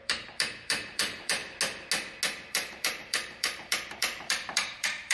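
A hammer striking a solid steel wrench in a steady rhythm of about three ringing metal-on-metal blows a second, used as a home-made impact to break loose the large mounting nuts of a semi-truck's air brake chamber.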